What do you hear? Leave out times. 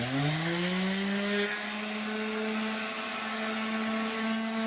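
Electric random orbital sander with 320-grit paper spinning up with a rising whine, running at a steady pitch as it sands raised aluminium lettering.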